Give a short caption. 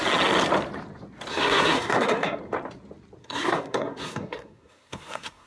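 Sailboat rigging rattling and clicking as the mainsail is taken down at the mast: the halyard, blocks and sail slides working.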